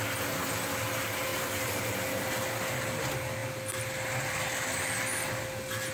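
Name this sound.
model train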